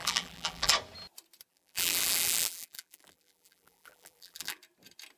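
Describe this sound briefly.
Cordless drill/driver spinning three bolts out of a steel frame.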